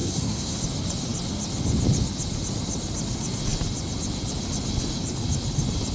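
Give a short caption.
Turbine helicopter running on the ground with its rotor turning: a steady high whine over a rapid, even rotor beat.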